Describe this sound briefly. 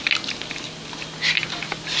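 Pembroke Welsh Corgi chewing and snuffling close to the microphone: a run of irregular short clicks and snaps.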